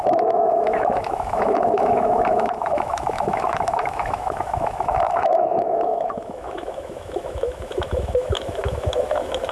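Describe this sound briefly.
Underwater sound picked up by a compact camera while snorkeling over a reef: a muffled, wavering water rumble and gurgle, with scattered sharp clicks throughout.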